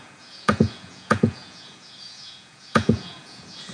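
Computer keyboard key presses: four sharp, irregularly spaced taps, the last about three seconds in, as the cursor is stepped through a hex editor.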